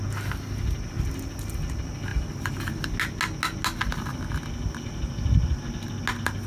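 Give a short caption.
Sharp clicks and taps of small toy playset pieces being handled, some alone and some in quick runs of three to six, over a faint steady low hum.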